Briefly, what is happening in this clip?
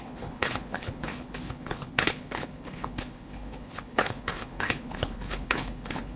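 A deck of tarot cards being shuffled by hand, a long run of quick papery clicks and riffles, with cards drawn and laid down on the cloth-covered table.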